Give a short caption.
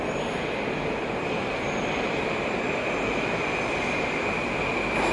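81-765 "Moskva" metro train pulling into the station: a dense rumble that grows louder as it comes in.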